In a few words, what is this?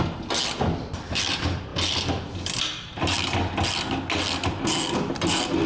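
ratchet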